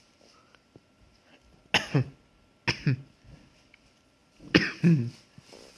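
A person coughing three times, a second or two apart, each a quick double cough.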